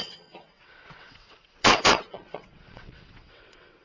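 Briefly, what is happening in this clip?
Four 9mm shots from a Sig Sauer P365 pistol.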